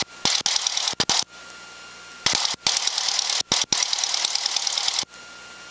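Cessna's piston engine and propeller running at idle, heard as a hissy, fast-pulsing drone through the cockpit headset intercom. The sound cuts out abruptly several times, once for about a second, leaving only a faint steady tone, as the intercom squelch closes and reopens.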